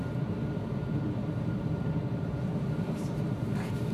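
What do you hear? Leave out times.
Steady background hum with several constant tones and a few faint ticks, unchanging throughout.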